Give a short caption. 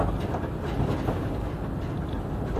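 Moscow Monorail train running, heard from inside the car: a steady low rumble with frequent, irregular knocks and rattles.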